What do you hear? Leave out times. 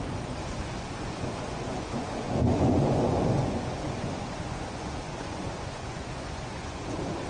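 Thunderstorm: steady rain hissing.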